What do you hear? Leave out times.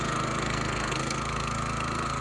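Gas engine of a Black Diamond log splitter starting.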